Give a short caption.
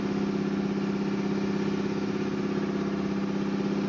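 Outrigger boat's engine running at a steady, unchanging pitch while under way.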